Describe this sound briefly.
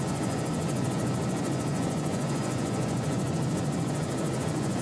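Small aircraft's engine and propeller droning steadily, heard from inside the cabin, with a few faint steady whining tones above the drone.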